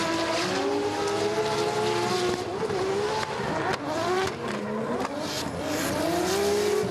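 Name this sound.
drift car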